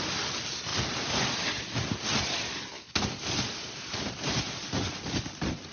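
Snow sliding off mesh netting as it is pushed up from underneath: a rushing hiss with rustles and thumps from the net, breaking off briefly about three seconds in and then going on.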